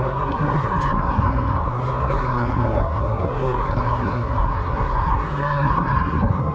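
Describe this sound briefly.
Onewheel XR electric board riding along.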